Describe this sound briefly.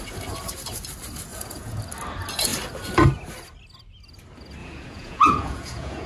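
Coarse dry grain feed poured from a metal bowl into an enamel basin.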